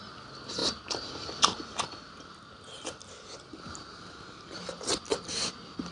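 A person chewing and biting boiled fish close to the microphone, with scattered sharp crunches and wet mouth clicks, bunched around half a second in and again near four and a half seconds in.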